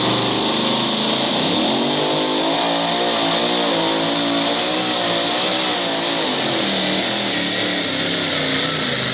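Supercharged engine of a two-wheel-drive pulling truck running at high revs under load during a pull. Its pitch climbs about one and a half seconds in, wavers up and down as the revs surge, then falls, and the sound drops off sharply near the end.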